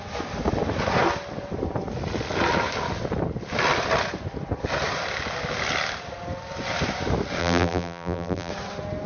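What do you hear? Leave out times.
Hydraulic drum grinder on a Caterpillar 320E excavator chewing through standing trees and brush, over the excavator's running diesel engine.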